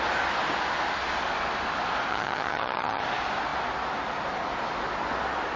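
Steady, even outdoor rushing noise with no single event standing out, over a low unsteady rumble.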